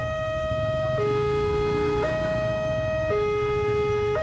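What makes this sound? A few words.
level crossing alarm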